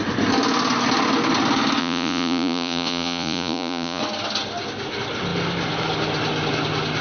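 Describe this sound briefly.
Electric-motor-driven drum wood chipper with two rotating knives, running steadily at speed.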